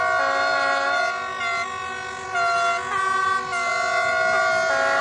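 Several locomotive air horns sounding together at different pitches in a long, overlapping chorus. Individual horns cut in and out every second or so, and the sound drops briefly about one and a half seconds in before swelling again.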